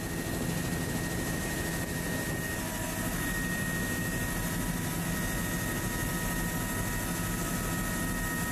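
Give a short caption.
Helicopter running steadily, heard from inside the cabin with the doors off: a dense, even rotor and engine noise with a steady high whine over it.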